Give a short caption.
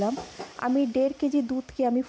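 Milk poured into hot ghee and whole spices sizzling in the kadai.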